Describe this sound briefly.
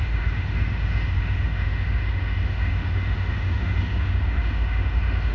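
A string of Union Pacific diesel locomotives hauling a double-stack container train approaches, their low engine rumble growing steadily louder.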